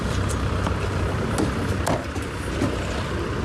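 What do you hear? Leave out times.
A large knife chopping through a tuna on a wooden board.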